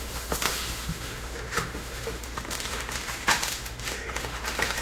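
Crinkling wrapper and tapping cardboard as a hobby box of trading cards is opened and its foil card packs are handled: a string of short, sharp rustles and taps, the loudest about three and a half seconds in.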